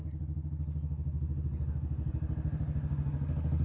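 An engine running steadily nearby: a low, rapid throb that grows louder toward the end.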